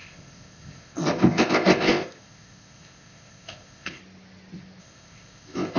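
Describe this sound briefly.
Kitchen knife slicing raw pork into strips on a plastic cutting board, the blade sawing and scraping against the board.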